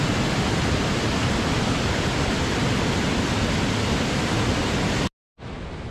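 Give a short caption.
Steady, loud rush of water.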